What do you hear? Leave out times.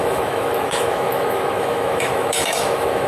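A few light clicks of a utensil against a ceramic bowl.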